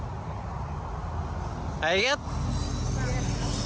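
Steady low rumble of highway traffic passing nearby, with a short spoken word about two seconds in.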